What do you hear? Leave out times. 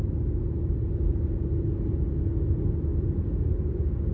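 Car road and engine noise heard from inside the moving car's cabin: a steady low rumble with a faint steady hum.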